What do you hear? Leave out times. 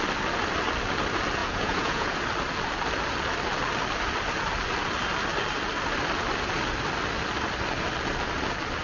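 Heavy rain falling steadily on paving and trees, with a low rumble underneath.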